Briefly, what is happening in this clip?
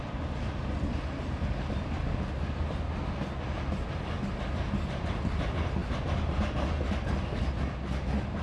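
Loaded coal train's hopper cars rolling past: a steady low rumble with wheels clicking over the rail joints.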